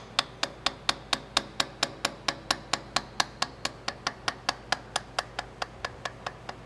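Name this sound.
hammer tapping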